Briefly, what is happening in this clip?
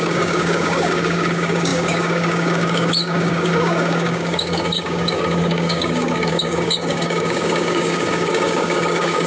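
Power-driven drill bit boring into a steel part, a steady motor hum under the grind of the cut.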